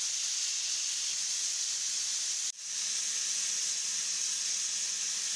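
Stainless steel stovetop pressure cooker whistling: a loud, steady hiss of steam jetting from its weight valve, broken for an instant about two and a half seconds in. This is one of the whistles counted to time the stock, the sign that the cooker has come up to pressure.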